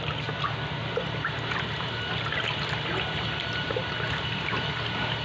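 Water-thinned graining mixture of paint and colorant being mixed in a container: liquid trickling and sloshing, with a few light clicks.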